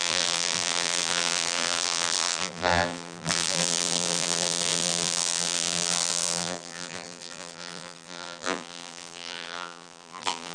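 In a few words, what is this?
water tap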